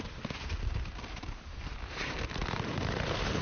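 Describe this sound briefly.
Gusting wind shaking a nylon hammock tarp, the fabric flapping and crackling, with wind buffeting the microphone.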